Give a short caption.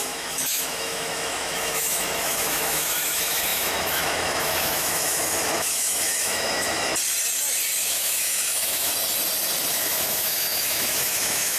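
Norfolk Southern EMD SD70 diesel locomotive sounding its five-chime Nathan P5 air horn in two long blasts for a grade crossing.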